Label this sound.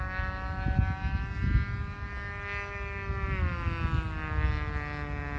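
model airplane engine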